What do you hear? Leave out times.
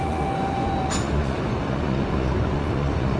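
Trensurb electric commuter train running, a steady rumble and rattle heard from inside the carriage.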